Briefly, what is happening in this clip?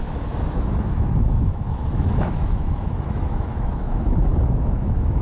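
Wind buffeting a microphone moving at road speed, over a steady low rumble from the vehicle carrying it.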